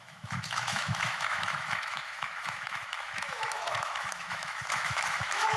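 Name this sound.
applause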